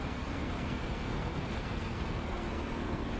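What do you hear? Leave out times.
Racing go-kart engine running at speed through a lap, its pitch rising and falling faintly under a steady rush of wind and rumble.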